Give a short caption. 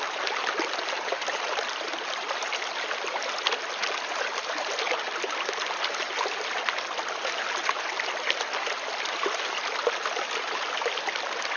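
Running, trickling water, a steady hiss.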